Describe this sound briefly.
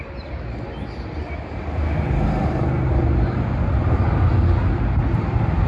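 City street ambience.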